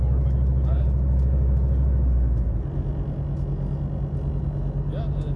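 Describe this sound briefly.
Bus engine and running noise heard from inside the cabin while driving, a loud steady low drone.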